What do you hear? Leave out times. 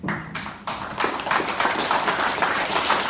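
Audience applauding.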